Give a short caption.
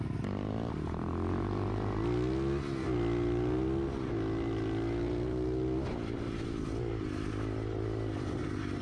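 SSR 110 pit bike's small single-cylinder four-stroke engine running under way, its pitch sweeping up and dropping back again and again as the throttle is opened and closed.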